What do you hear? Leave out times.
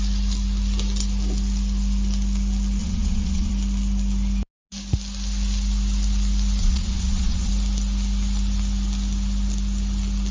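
Soybean and potato fry sizzling in a pan over a gas flame, with a steady low hum, broken by two short dropouts.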